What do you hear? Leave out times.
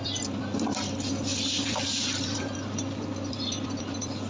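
Steel wire-mesh strainer ladle clinking and scraping against a steel pot as boiled cauliflower is scooped out.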